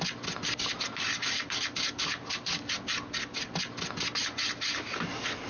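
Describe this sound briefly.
A plastic spoon stirring and scraping a damp, crumbly cookie mix around a small plastic bowl in quick, repeated strokes; faint. The mix is still crumbly and not yet clinging together.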